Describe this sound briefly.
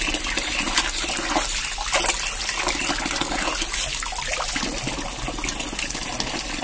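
Water running from an outdoor tap into a plastic basin, with splashing as hands rinse fish in the water.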